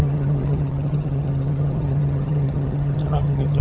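Steady low engine and road drone inside the cab of a 1-ton refrigerated box truck cruising on the highway, with a constant hum.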